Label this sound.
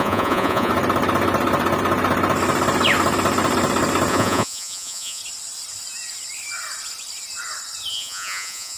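toy motor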